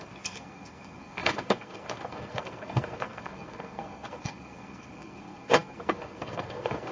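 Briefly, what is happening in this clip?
Scattered plastic clicks, taps and rustling as an AKAI RL-KL710 standby lamp is handled and its plastic housing is fitted and pressed back together, with a faint steady high tone underneath.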